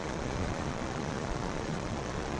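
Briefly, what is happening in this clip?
Rushing water of a rocky stream's rapids and small cascades.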